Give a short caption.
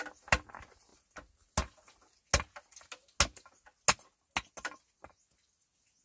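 Sharp knocks or strikes in two runs.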